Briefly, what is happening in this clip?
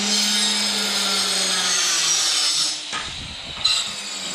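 Handheld circular saw starting up and cutting across treated pine tongue-and-groove boards.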